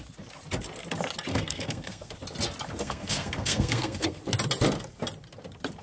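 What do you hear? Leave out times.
Metal hound dog box rattling and clanking, its expanded-metal door and latch knocking in quick irregular clicks and thumps.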